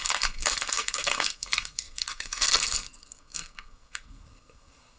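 A Digimon Card Game booster pack's foil wrapper being torn open and crinkled in the hands, crackling for about three seconds, then a few faint ticks as it goes quiet.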